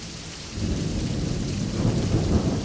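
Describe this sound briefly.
Thunderstorm with steady heavy rain and rolling thunder.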